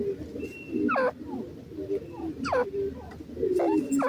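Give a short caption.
Grey francolins calling.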